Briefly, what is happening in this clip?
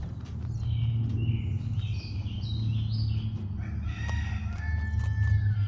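Chickens calling.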